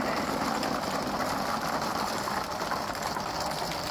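A stream of small plastic balls pouring out of a plastic tub, clattering into a clear plastic jar and bouncing on the floor in a steady dense rattle.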